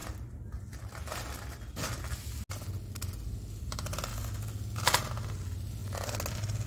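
Crisp fried besan sev crackling and rustling as hands crumble and sift it over a steel plate, with a sharper clatter of pieces dropping onto the plate about five seconds in. A low steady hum runs underneath.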